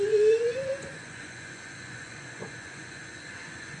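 A voice holds a long drawn-out sung note that rises in pitch and stops about a second in. After it comes quiet room hiss with one faint tap of a knife on a wooden chopping board.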